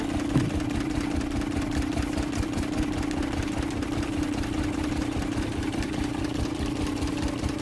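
An engine running steadily, a constant hum with an even low throb.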